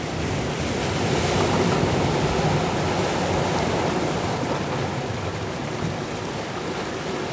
heavy duty waves splashing among rocks, squeezing into a narrow passage.
Porto, Portugal, 30 September 2013, 14:51